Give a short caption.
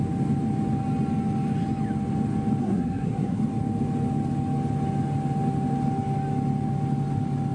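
Boeing 777-300ER's GE90 engines at takeoff thrust, heard inside the cabin: a loud, steady drone with a steady whine above it as the jet rolls down the runway and lifts off.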